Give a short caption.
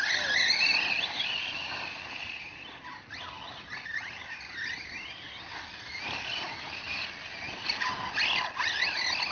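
Large-scale RC off-road trucks' motors whining, rising and falling in pitch again and again as they accelerate and slow round the track.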